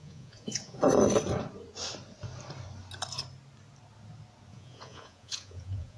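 A person eating pasta with a metal fork: wet chewing and sucking in noodles, loudest about a second in, with a few short sharp clicks.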